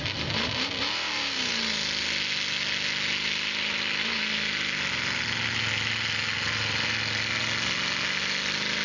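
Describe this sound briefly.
Toyota Land Cruiser pickup engine running hard under load as it drags a weight-transfer sled in a tractor pull.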